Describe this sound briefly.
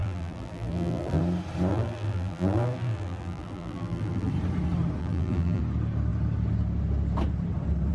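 Peugeot 206 GTi race car's four-cylinder engine idling steadily.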